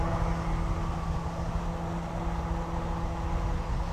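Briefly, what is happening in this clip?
Wind buffeting the microphone, with a steady drone from an electric RC jet boat running at speed across a pond. The boat has a Castle 2028 brushless motor driving a jet pump.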